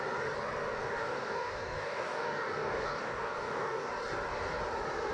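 Propane shrink-wrap heat gun running steadily with a constant roar as its flame heats the plastic boat cover.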